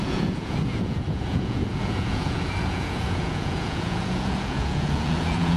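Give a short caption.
Street traffic at a city crossing: cars and a van passing with a continuous engine and tyre rumble.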